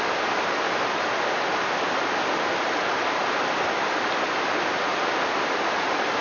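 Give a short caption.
Steady rushing of a river's flowing water, an even hiss that does not change.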